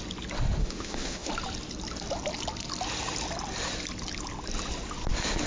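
Water splashing and trickling with small handling knocks, and a sharp click about five seconds in.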